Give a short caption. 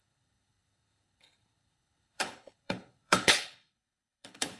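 Screwdriver and a small metal vial housing clicking and knocking against a wooden spirit level and a steel bench as the housing is unscrewed and pulled out.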